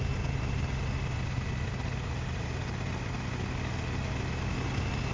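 Triumph Tiger 1050's three-cylinder engine running steadily, a low drone under a wash of road and wind hiss, heard through a helmet intercom microphone. A thin, steady high whine sits above it.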